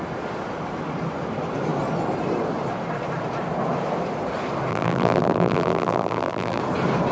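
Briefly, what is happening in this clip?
Airbus A350 airliner's Rolls-Royce Trent XWB jet engines at takeoff thrust.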